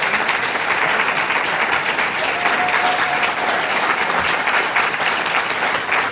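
Audience applauding, a steady patter of many hands clapping that eases off near the end.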